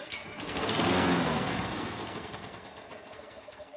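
Toro Recycler lawn mower's Briggs & Stratton single-cylinder engine, pull-started and catching at once, running for a few seconds and then losing power and dying out near the end. It is stalling soon after starting, which the owner puts down to a fuel problem.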